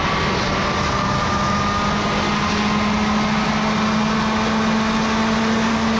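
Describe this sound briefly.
Yamaha KT100 two-stroke kart engine with can muffler running at high race revs.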